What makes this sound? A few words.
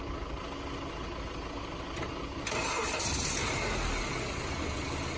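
car engine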